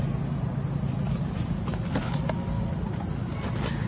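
Steady high-pitched insect drone, cicadas or crickets, in forest, with a few faint clicks about halfway through and near the end.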